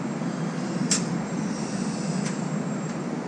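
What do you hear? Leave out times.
A few sharp metallic clinks and taps.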